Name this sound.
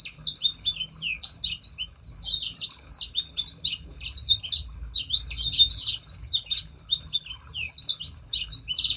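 songbird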